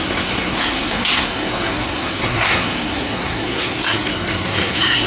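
A steady low hum with five or six short, sharp clicks and scuffs at irregular intervals.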